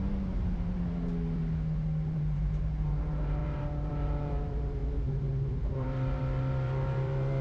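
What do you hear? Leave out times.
Mazda Miata race car's four-cylinder engine running hard under load, heard from inside the cabin.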